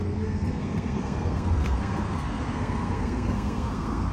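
Street traffic noise: a steady low rumble of cars on the road.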